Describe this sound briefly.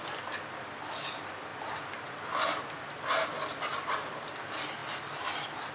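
Wire balloon whisk stirring batter in a stainless steel bowl.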